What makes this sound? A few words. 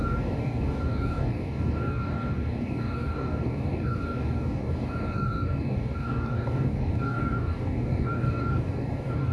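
ship horn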